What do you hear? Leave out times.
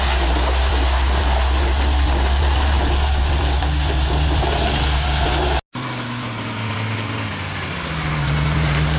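Diesel engines of loaded logging trucks running at low speed.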